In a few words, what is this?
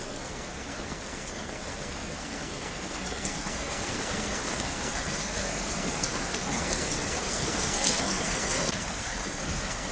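rain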